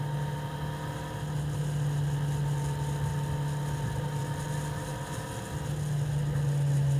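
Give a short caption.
Yamaha YZF-R1 998 cc inline-four engine pulling at high revs with heavy wind rush, dipping briefly a few times.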